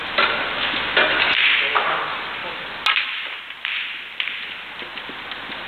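Snooker balls clicking and knocking on the table, a few light knocks and one sharp click about two and a half seconds in, over a hushed arena.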